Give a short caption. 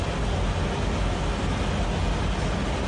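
Heavy diesel engine idling: a steady low rumble.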